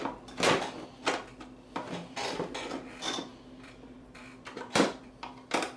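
Sealed steel ammo spam can being cut open with its supplied opener tool: irregular metallic clicks and scraping as the blade works around the lid, with a quieter lull about midway and a sharp click a little after.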